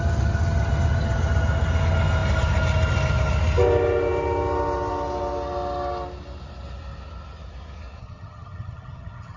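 Amtrak diesel passenger train, a Genesis locomotive with bi-level Superliner cars, passing close by with a heavy low rumble. About three and a half seconds in, the locomotive horn sounds one steady chord for about two and a half seconds, and the rumble then fades as the train draws away.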